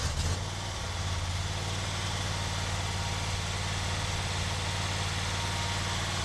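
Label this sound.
lawn mower engine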